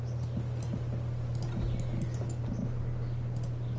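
A scattered handful of faint computer mouse clicks over a low steady hum, near silence otherwise.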